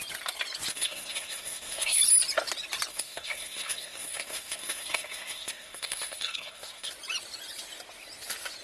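Broom strokes swishing and scratching across wet wooden floorboards. Short high squeaks or chirps break in, the loudest about two seconds in, with more near the end.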